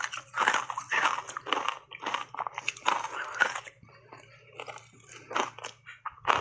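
Matcha-powder-coated ice chunks bitten and chewed close to a clip-on microphone: loud crunching about twice a second, fainter for a couple of seconds past the middle, then loud again near the end.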